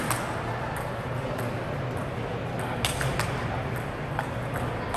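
Table tennis ball being struck back and forth in a rally, sharp clicks of ball on bat and table, the loudest right at the start and about three seconds in. Fainter ball clicks from other tables sound between them over a steady low hum.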